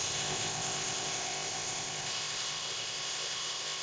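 Cooling fan of an AN/GRC-106 transmitter's amplifier running with a steady whir and hum. A faint higher tone drops out about two seconds in.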